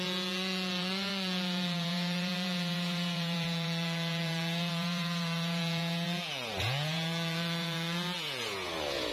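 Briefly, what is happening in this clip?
Stihl MS660 two-stroke chainsaw cutting a teak log at full throttle, its pitch sagging and recovering under load.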